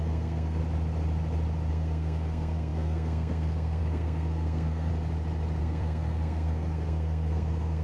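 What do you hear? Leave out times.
Sawmill machinery running with a steady low drone.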